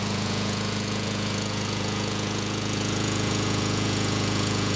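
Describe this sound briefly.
Honda single-cylinder engine of a Husqvarna HU700F walk-behind lawn mower running at a steady speed.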